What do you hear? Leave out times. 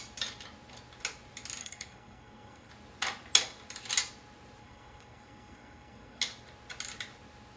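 Irregular sharp metallic clicks and clinks of a wrench working the bolts of a wheelchair's wheel-lock bracket as they are tightened, some in quick clusters, with short pauses between.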